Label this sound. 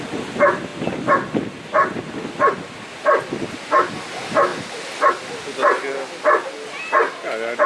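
dog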